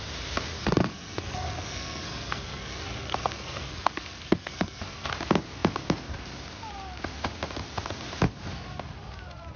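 Fireworks bursting overhead: a continuous crackling hiss broken by sharp bangs, one loud bang about a second in, a rapid cluster around the middle, another strong bang near the end. Crowd voices rise faintly in the last few seconds.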